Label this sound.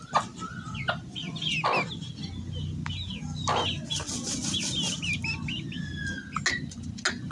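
partridge chick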